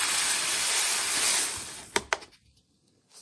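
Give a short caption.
Lechuza TerraPon mineral granules poured from a plastic cup into a wire-mesh sieve.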